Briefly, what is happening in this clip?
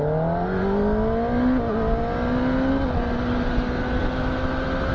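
Kawasaki ZX-10R's inline-four engine accelerating hard through the gears.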